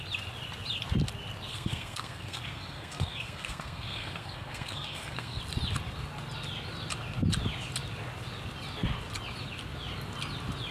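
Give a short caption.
Chickens clucking.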